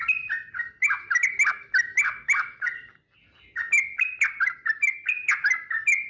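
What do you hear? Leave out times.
Yellow-vented bulbul singing loudly up close: bouts of rapid, bubbly chattering notes broken by short pauses.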